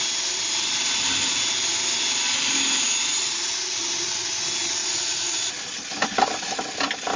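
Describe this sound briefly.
Water poured from a pot splashing over an upturned cast iron skillet.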